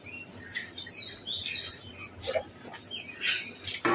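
Small birds chirping repeatedly in the background: thin, high calls, some falling in pitch. About four seconds in comes a single sharp knock of steel tableware.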